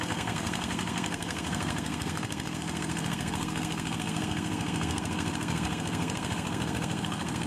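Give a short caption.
Yanmar single-cylinder diesel engine of a G1000 hand tractor running steadily with a rapid, even knock while it pulls a plough through wet paddy mud.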